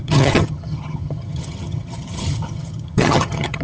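A wet wipe being handled close to the microphone: two brief rustles, one about half a second in and another near the end.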